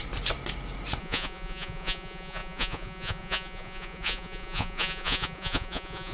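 A deck of oracle cards being shuffled by hand, hand over hand: a run of quick, irregular card snaps and slaps, several a second.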